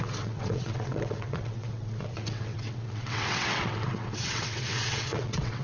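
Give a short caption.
A soapy foam sponge squeezed and wrung in a sink of suds.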